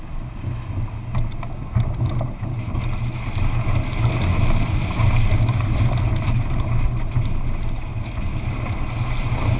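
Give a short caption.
Car driving off-road over rough stony ground, with a steady low rumble and small knocks from the bumpy track.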